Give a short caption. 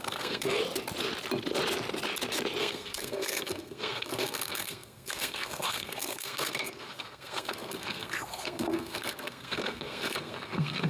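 Close-miked chewing of powdery, snow-like refrozen ice: dense, irregular crunching and crackling with a few short pauses. The ice is also crunched as it is scooped from the bowl by hand and with a wooden spoon.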